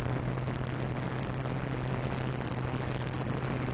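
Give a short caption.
A drone's electric motors and propellers heard through its onboard camera: a steady buzz with wind rushing over the microphone.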